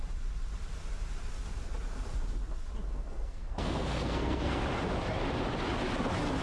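Mercedes-AMG G63 driving, a heavy low rumble with wind buffeting the microphone; about three and a half seconds in, a loud rushing hiss starts abruptly and keeps on.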